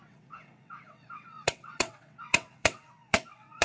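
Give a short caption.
Sharp metal-on-metal taps on a steel flat bar driving a new 6204 ball bearing into a Bajaj RE three-wheeler's front hub.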